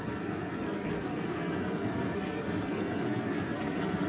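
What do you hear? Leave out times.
Egg whites and eggs frying in a hot pan.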